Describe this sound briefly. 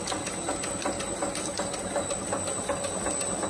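Chewing gum wrapping machine running at production speed: a steady, dense mechanical clatter of rapid clicks that does not let up.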